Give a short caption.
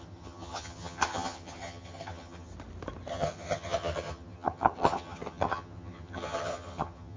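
Paper-wrapped cardboard tube of refrigerated cinnamon-roll dough being peeled and torn apart by hand: the paper and cardboard rustle and tear, with scattered light clicks and taps as the metal end caps are handled.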